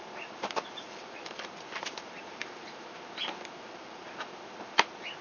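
Light taps, clicks and rustles of craft supplies handled on a tabletop as a rubber stamp is pressed onto paper and lifted, with one sharper click a little before the end. A few faint short chirps are scattered through it.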